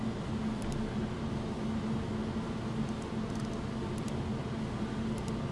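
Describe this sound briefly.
Steady fan hum with a low drone and background hiss.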